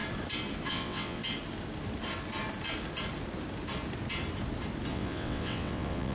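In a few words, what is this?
exhaust pipe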